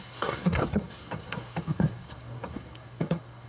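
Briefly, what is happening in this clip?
Irregular clicks and taps of screws and a hand tool being handled as the screws are started into a plastic heater box under a truck's dash, over a faint steady hum.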